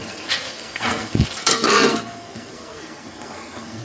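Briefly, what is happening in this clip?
Metal clatter of a steel lid being handled and set onto an aluminium kadai of cooking masala.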